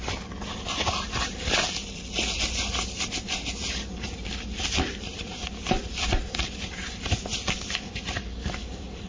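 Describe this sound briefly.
Rustling and crinkling of a fabric drawstring carrying pouch being unfolded and handled, with many small clicks.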